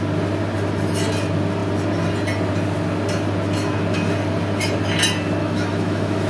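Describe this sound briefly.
Microwave-oven transformer cores clinking now and then against the steel box as they are set in, over a steady low hum.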